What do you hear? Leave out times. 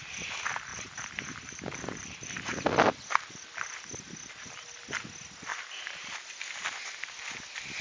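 Footsteps and handling rustle from someone walking with a handheld camera on dirt and gravel: irregular crunches and knocks throughout.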